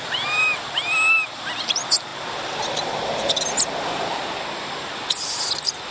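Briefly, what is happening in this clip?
Macaque calls.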